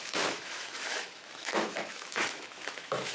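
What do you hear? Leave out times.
Bubble wrap and plastic packaging being pulled off and crumpled by hand around a cardboard box, with irregular crinkling and crackling and sharp little snaps.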